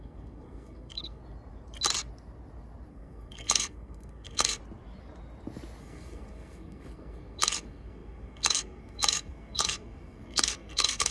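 A series of short, sharp clicks at irregular intervals, a few at first and then coming faster and bunched together in the second half, over faint steady background noise.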